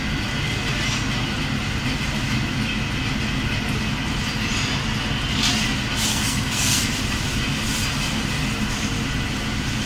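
A steady low mechanical rumble runs throughout, with a few short soft scrapes around the middle as a long knife slides through a raw salmon trout fillet on a plastic cutting board.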